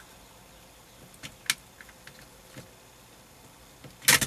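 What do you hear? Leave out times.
Scattered plastic clicks and taps as a steering-column clock spring assembly is unclipped and worked loose by hand.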